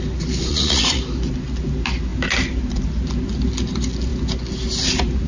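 Tarot cards being laid down and slid onto a tabletop: a few faint soft taps and brushing sounds over a low steady room hum.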